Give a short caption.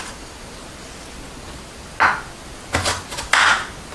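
Kitchen knife chopping peeled citron on a wooden cutting board: uneven sharp knocks of the blade striking the board, single or in quick twos and threes, with pauses between.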